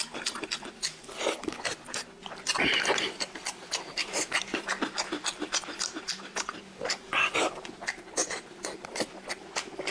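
Eating sounds: a man chewing and smacking on braised meat, with many small, irregular clicks from mouth and chopsticks against the plate, over a faint steady hum.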